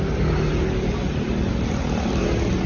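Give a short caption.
A 100 V single-phase, 620 W bench grinder's motor running with a steady low hum.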